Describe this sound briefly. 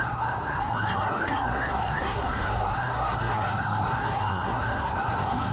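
Several emergency sirens sounding at once, from an ambulance and its motorcycle escort: quick, overlapping rising-and-falling yelps over a steady siren tone. A low rumble of traffic runs underneath.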